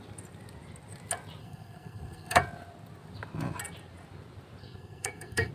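A handful of light metallic clicks and taps as brake pad hardware is handled and fitted into a Suzuki APV disc brake caliper bracket. The loudest click comes about two seconds in, with a brief ring.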